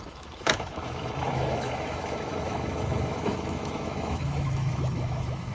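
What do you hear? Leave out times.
An engine idling with a steady low hum.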